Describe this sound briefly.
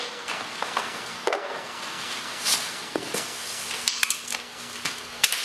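Scattered sharp clicks and knocks of hand tools and sockets being handled on metal engine parts, irregularly spaced over a steady background hiss.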